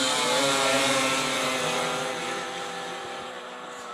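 Two 600 cc two-stroke snowmobiles, a ported Yamaha SX 600 triple with triple pipes and a Ski-Doo MXZ 600 HO SDI twin with a tuned pipe, running at full throttle in a drag race. Their high engine note holds steady and fades from about a second in as they pull away.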